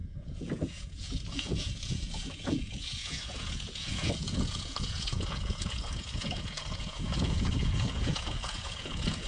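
Mackerel fillets frying in hot oil in a pan: a steady sizzle that starts about half a second in and keeps going, over a low rumble.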